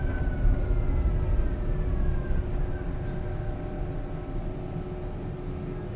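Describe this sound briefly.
Brno Tatra K2P tram running, heard from inside its passenger compartment.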